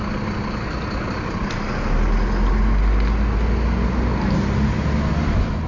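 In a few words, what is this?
truck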